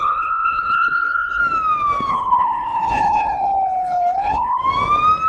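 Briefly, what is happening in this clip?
Ambulance siren wailing.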